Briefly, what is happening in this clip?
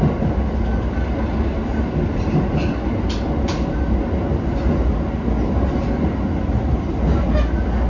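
Interior running noise of a JR 209 series 500 commuter train car under way: a steady rumble of wheels on rail and running gear.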